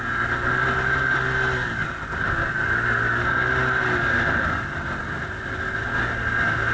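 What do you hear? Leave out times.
Small dirt bike engine being ridden, revving up and down with the throttle and running harder in the last part.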